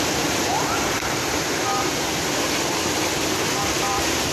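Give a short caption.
Steady rushing of the Bono tidal bore, its waves breaking and churning along the riverbank.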